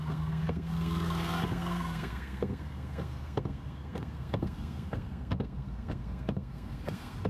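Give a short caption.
Car cabin rumble with many irregular sharp taps of rain on the windshield and roof.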